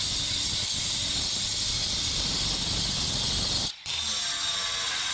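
Angle grinder with a cutoff disc running steadily as it cuts through the steel tube of a shopping cart's base, a continuous hissing whine. It drops out for an instant about four seconds in, then carries on unchanged.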